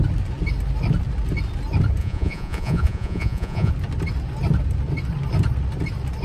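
Car driving in the rain, heard from inside: a steady low rumble of engine and tyres, with a light regular tick about twice a second.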